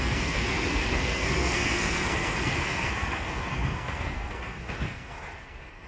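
Keio Inokashira Line 1000-series electric commuter train passing close by over a steel girder bridge, a loud rumble of wheels with a high steady tone in it. The sound fades away from about four and a half seconds in as the last car goes by.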